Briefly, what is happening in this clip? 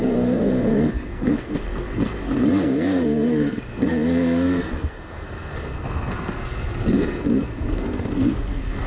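Yamaha 250 two-stroke dirt bike engine being ridden hard, revving up and down again and again as the throttle is opened and closed, the pitch rising and falling with each burst.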